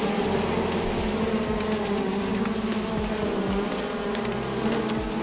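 Many honeybees buzzing together in a steady, dense hum.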